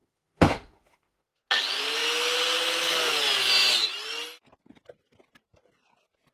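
A cardboard box thumps down onto a workbench about half a second in. Then an angle grinder with a cut-off disc starts suddenly and runs for about three seconds as it cuts open the parcel, its whine sagging slightly under the load, before it winds down. Faint cardboard handling follows as the box is opened.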